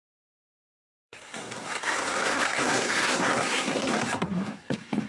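Skateboard wheels rolling on rough asphalt, building up after about a second of silence. Near the end come several sharp clacks of the wooden deck and wheels striking concrete, then the sound cuts off abruptly.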